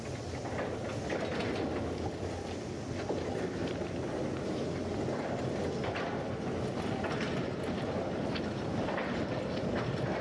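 Railway flat wagons loaded with long rails rolling past, with a steady rumble and irregular clicking and clanking of wheels over rail joints.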